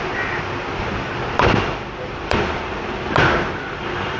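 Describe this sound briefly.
Blade chopping fish.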